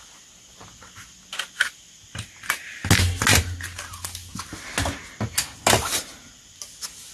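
A hand stapler pressed down once with a loud clunk about two and a half seconds in, fastening a paper tab to a journal page, followed by a few lighter knocks and clicks as the stapler and paper are handled on the table.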